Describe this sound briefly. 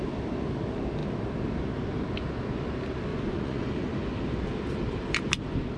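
Steady low outdoor rumble, with a few sharp clicks from handling kitchen tongs and a plastic mayonnaise squeeze bottle.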